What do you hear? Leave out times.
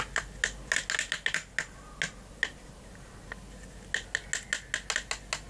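A paintbrush stirring thick acrylic paint in a hard clear plastic tray, clicking and tapping against the plastic. The clicks are sharp and quick and come in two runs.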